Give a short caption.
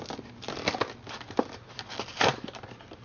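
Paper card and clear plastic blister packaging being pulled apart and torn open by hand: irregular crinkling and crackling.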